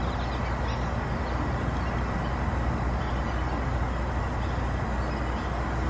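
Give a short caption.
Steady low rumble and hiss of outdoor background noise, with ducks quacking faintly now and then.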